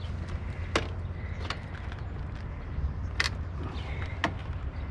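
Low rumble of wind on the microphone, with four sharp clicks spread through.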